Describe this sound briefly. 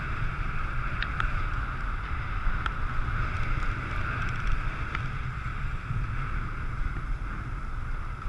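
Wind rushing over the microphone of a skier's body-worn camera at speed.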